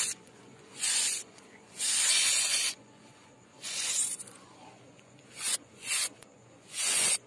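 Aerosol foam spray can spraying in short hissing bursts, about seven of them, the longest lasting nearly a second.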